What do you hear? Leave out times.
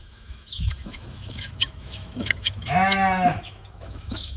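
Hand shears snipping through a sheep's fleece in a run of quick, crisp metal snips.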